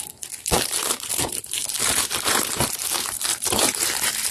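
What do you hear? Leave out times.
Clear plastic shrink wrap being picked at and torn off a Blu-ray case.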